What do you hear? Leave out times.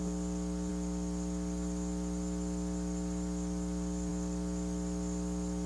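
Steady electrical mains hum, a low buzz that does not change, with a faint high whine above it.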